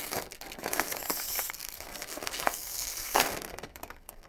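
A bag of potato chips being torn open and handled: the crinkly foil bag crackling and rustling, with a sharp snap about three seconds in.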